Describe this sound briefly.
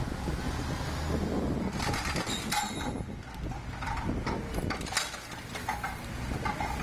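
Hydraulic breaker on an excavator hammering the road surface in rapid, evenly spaced blows.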